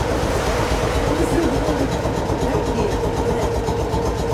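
Steady low hum of the Hiroden 100-series tram car as it stands at a stop, heard from inside the wooden car body, with a faint steady tone in it.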